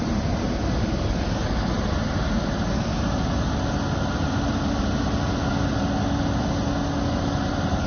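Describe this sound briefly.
Gleaner S96 combine running steadily under load while harvesting soybeans: its six-cylinder 8.4-litre twin-turbo diesel together with the threshing and cleaning machinery.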